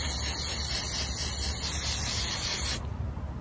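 Aerosol can of clear coat spraying in a steady hiss, cutting off about two and a half seconds in.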